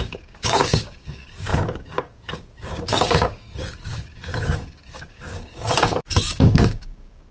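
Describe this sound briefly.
Antweight combat robot driving in short bursts on a wooden board, its small drive motors whirring and its plastic shell and wheels scraping and knocking against the wood.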